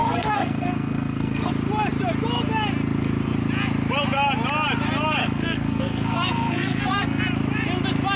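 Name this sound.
shouting voices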